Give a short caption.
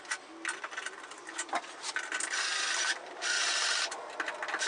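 Clicks, taps and scraping of a plastic light switch and its cover plate being handled and fitted into a 3D-printed wall frame.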